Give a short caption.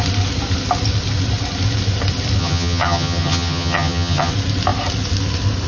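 Steady low hum while oil heats in a nonstick frying pan.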